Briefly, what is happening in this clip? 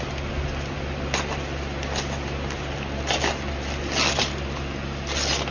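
Paper wrapping and tape being handled and pulled open: short bursts of rustling and crinkling, about eight of them, over a steady low hum.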